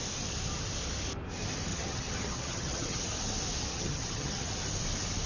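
Chicken pieces sizzling steadily as they fry in hot oil in a pot; the sizzle drops out for a moment about a second in.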